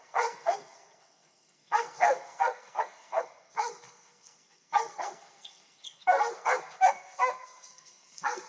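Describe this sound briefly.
Feist dogs barking treed at the base of a tree, the sign that they have game up the tree.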